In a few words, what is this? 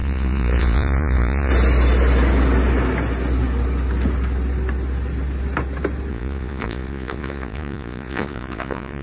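tow truck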